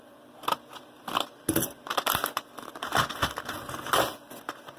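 A plastic blister pack crinkling and crackling as it is cut open with scissors, in a run of irregular snips and crackles starting about half a second in.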